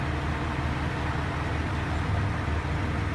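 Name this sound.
diesel train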